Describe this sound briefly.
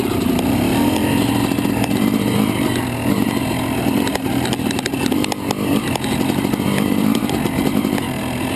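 Yamaha YZ250 two-stroke dirt bike engine being ridden, its pitch rising and falling with the throttle.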